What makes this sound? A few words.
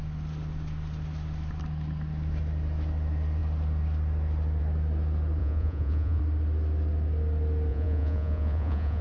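diesel train engine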